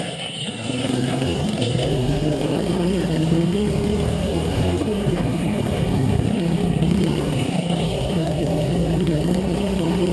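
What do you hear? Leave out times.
Go-kart engine running under the driver, its revs repeatedly rising and falling as the kart speeds up and slows.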